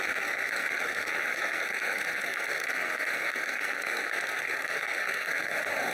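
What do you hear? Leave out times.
Large crowd of thousands applauding, a dense, steady wash of clapping.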